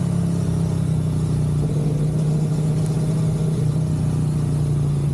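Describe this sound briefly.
Vehicle engine running while under way.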